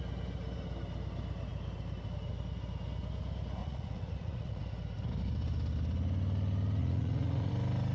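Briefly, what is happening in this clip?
Touring motorcycle engine running at low revs.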